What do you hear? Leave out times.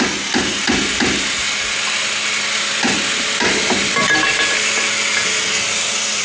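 Angle grinder with a cutoff wheel cutting through steel frame metal, a steady high grinding hiss whose pitch wavers as the wheel is loaded.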